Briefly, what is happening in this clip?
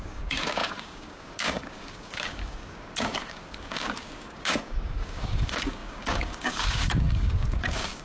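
Wood being struck over and over.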